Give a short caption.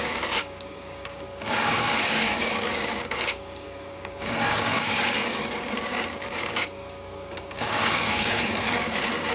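Steel folding-knife blade drawn across the coarse 200-micron face of a diamond-dust sharpening plate, about a dozen long rasping strokes with short pauses between them, the first stage of sharpening a badly dulled edge.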